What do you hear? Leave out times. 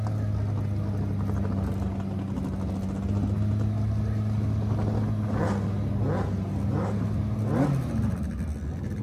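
A car engine idling steadily.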